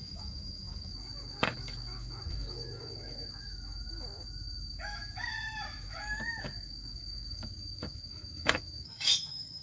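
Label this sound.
rooster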